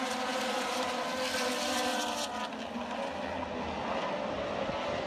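Pack of racing motorcycles going past on the circuit, several high-revving engines at once, their pitches sliding as the bikes pass and draw away.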